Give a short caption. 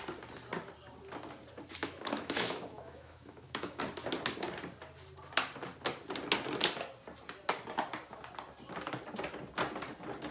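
Royal Canin dog food bag crinkling and crackling as a yellow Labrador puppy roots around inside it with its head, in irregular rustles and taps.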